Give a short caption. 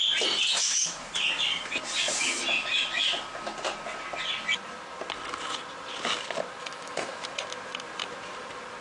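Hands handling a plastic CD spindle tub.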